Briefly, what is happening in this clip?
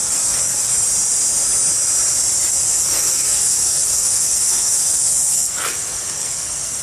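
Steady high-pitched chorus of chirring insects, with a few faint scrapes of a knife blade shaving curls from a wooden feather stick.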